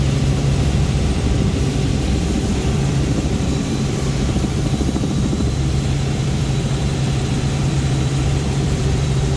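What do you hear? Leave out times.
Helicopter in flight heard from inside the cabin: a loud, steady engine and rotor drone with a low hum.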